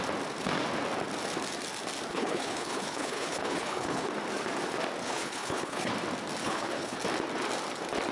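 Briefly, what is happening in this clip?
Fireworks going off at street level: a loud, dense, unbroken crackle with frequent sharp pops.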